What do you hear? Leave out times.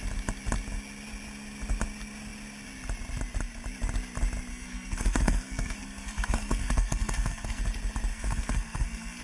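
Motorcycle engine running at a steady, even speed while riding over a loose rocky gravel track, with frequent irregular knocks and rattles from stones and the jolting bike, and low wind rumble on the microphone.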